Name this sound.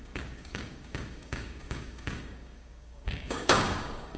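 squash ball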